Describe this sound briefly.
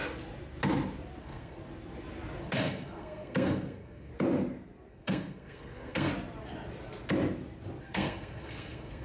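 A large knife chopping into a stingray's wing on a wooden chopping block.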